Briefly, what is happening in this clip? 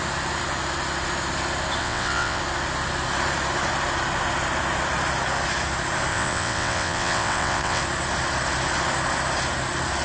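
Plasser & Theurer 08-475 Unimat 4S switch-and-crossing tamping machine running with a steady diesel drone and working noise. A few short rising squeals cut through.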